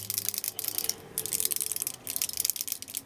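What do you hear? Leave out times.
A spray bottle of Cover FX Illuminating Setting Spray shaken hard.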